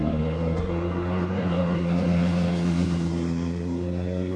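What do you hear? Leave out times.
Motorcycle engines accelerating hard through the gears.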